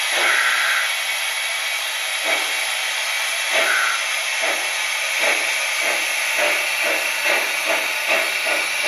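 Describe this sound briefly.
A 1:32-scale model steam tank locomotive's sound generator plays steam hiss with exhaust chuffs as the engine starts off.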